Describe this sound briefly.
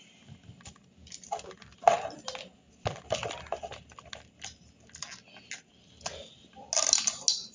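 Kitchen knife cutting the kernels off a fresh ear of corn: a string of irregular crunching, scraping strokes against the cob.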